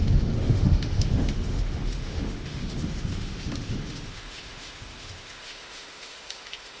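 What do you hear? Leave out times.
Steady rain falling, with many small drop ticks, under low rumbles that swell and fade several times.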